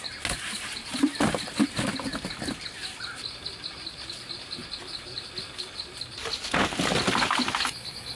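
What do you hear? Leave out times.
A steady high chorus of insects.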